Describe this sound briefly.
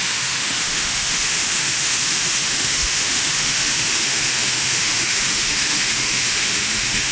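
Steady, even hiss of forest ambience.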